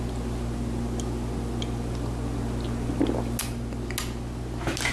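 Handling noise from a handheld camera being swung around, with a few sharp clicks a little past halfway, over a steady low hum.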